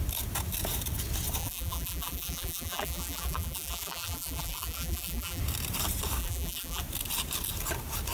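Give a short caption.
Scissors cutting a bird shape out of a book page: a long, irregular run of short, crisp snips through the paper.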